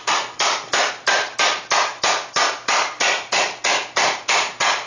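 Hand hammer striking a hot steel pan blank on a wooden stump, a steady run of evenly spaced blows about three a second, each with a short metallic ring. It is the dishing of a forged frying pan: the hot blank is hammered over the wooden block to shape it.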